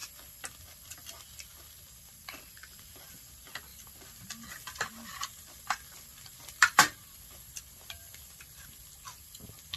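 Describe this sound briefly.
Scattered clinks and scrapes of metal spoons and forks on plates and a bowl while eating.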